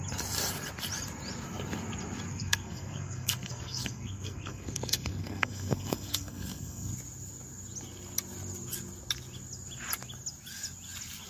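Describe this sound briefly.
A person chewing bilimbi fruit, with irregular wet clicks of the chewing. Birds chirp and a steady high insect drone runs behind.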